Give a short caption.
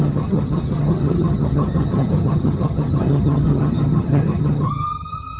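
Steam-hauled train running, heard from an open carriage window: a steady rumble with a quick rhythmic clatter.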